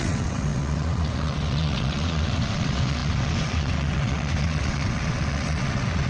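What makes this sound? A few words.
tractor engine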